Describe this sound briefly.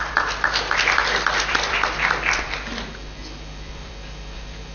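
Sparse audience applause.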